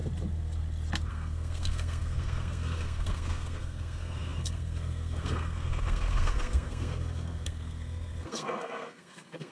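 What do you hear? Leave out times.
A fish being unhooked on a boat deck: scraping and clicking against a steady low rumble.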